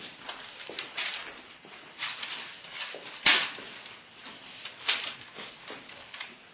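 A pole swung hard through the air in irregular whooshes, about two a second, mixed with shuffling footsteps on a hard floor and a single sharp knock a little before the middle.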